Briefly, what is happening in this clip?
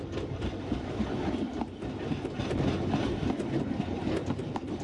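A 2 ft narrow-gauge train running along the track: a steady rumble of wheels on rail with frequent small clicks, heard from the carriage's open veranda.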